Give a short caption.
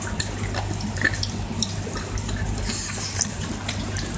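Shiba Inu eating wet, beef-filled dog food from a stainless steel bowl: continuous wet smacking and lapping, with a few sharper clicks along the way.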